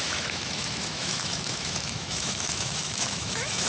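Soft rustling of grass and dry leaf litter with scattered light crackles, from footsteps and a hand moving through the grass.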